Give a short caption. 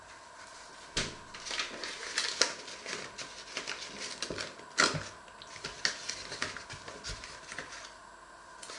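Paper bag crinkling and rustling as it is handled and opened, mixed with several sharp knocks and clicks.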